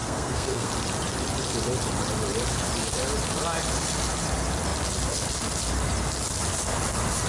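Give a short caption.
Water from a hose spraying and splattering onto wet concrete: a steady hiss with crackling spatter, under faint distant voices.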